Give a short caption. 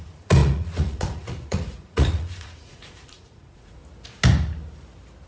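Strikes landing on a hanging Everlast heavy bag.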